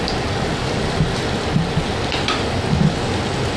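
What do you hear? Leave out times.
Tomato pieces sizzling steadily in olive oil in a frying pan, with a few faint pops. They are cooking down on a low flame, giving up their juice.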